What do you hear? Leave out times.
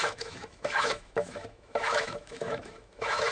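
Wooden hand plane shaving along a wooden plank in quick repeated strokes. The strokes come in several runs with short pauses between.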